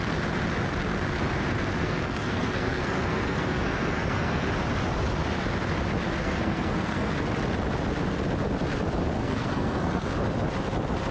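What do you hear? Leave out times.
Kawasaki Ninja ZX-10R's inline-four engine holding a steady note at highway cruising speed, under a constant rush of wind over the microphone.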